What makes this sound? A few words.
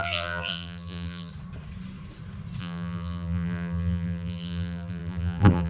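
rooster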